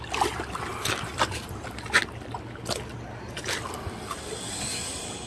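Alligators stirring in shallow water at the bank: several short, sharp splashes over a steady low background rumble.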